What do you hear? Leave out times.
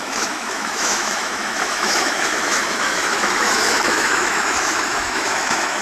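Small woodland stream rippling and gurgling over stones and leaf debris, a steady rush of running water.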